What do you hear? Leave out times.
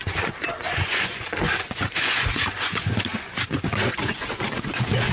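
Cardboard shipping box being unpacked: flaps folded back, foam packing blocks pulled out and a boxed device lifted free. Cardboard and foam rustle and scrape.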